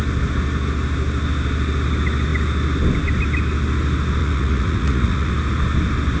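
Steady low rushing rumble of a fire hose line flowing a wide fog stream of water onto a burning propane leak, the water spray and burning gas blended into one continuous noise.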